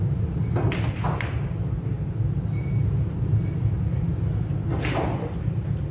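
Pool balls clacking: two sharp hits close together about a second in, as the cue strikes the cue ball and it hits another ball, and another clack about five seconds in. A steady low hum runs underneath.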